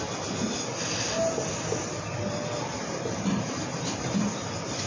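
Marker pen writing on a whiteboard: faint rubbing and scratching of the felt tip.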